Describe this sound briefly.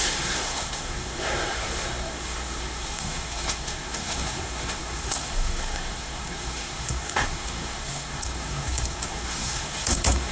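Typing on a computer keyboard in short bursts.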